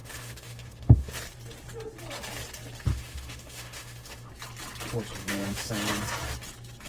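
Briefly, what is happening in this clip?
Trading-card pack wrappers crinkling as packs are opened and handled, with a few sharp knocks of hands and cards on the table.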